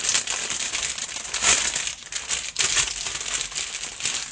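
Plastic wrapping around model-kit parts crinkling and rustling continuously as it is handled.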